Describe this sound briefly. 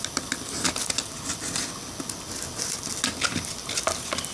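An LG B1300 mobile phone's plastic housing being prised open with a flat metal blade: several sharp clicks of its latches letting go.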